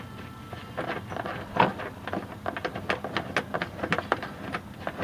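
Washer and nut being turned by hand onto a bolt through a window frame: rapid, irregular small clicks and ticks of metal parts.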